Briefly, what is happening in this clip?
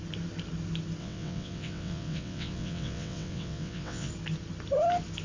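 Cat lapping milk from a plastic bowl: faint, quick, irregular wet ticks of its tongue over a low steady hum.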